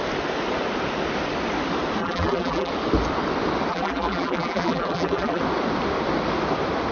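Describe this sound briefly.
Steady rush of flowing water.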